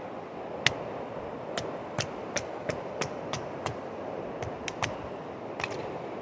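A wooden baton striking the spine of a Bark River Mini Aurora knife to drive the blade down through an upright stick (batoning to split wood): about a dozen sharp knocks at uneven intervals, fastest around the middle, with a last pair near the end.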